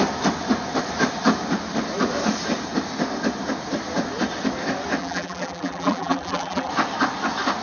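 Four-cylinder LMS Princess Royal Pacific steam locomotive 46201 'Princess Elizabeth' working slowly, its exhaust beating in a quick, even rhythm over hissing steam.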